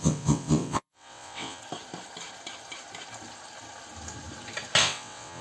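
Wooden pestle pounding garlic in a wooden mortar, about three knocks a second, stopping suddenly about a second in. Then cod sizzling gently in oil in a stainless steel saucepan as a wooden spoon stirs it, with small scrapes and one louder clack about four and a half seconds in.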